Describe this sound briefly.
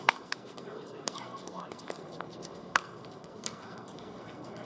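Pickleball paddles striking a plastic pickleball during rallies: a run of sharp pops at an irregular pace, some louder and nearer, others fainter.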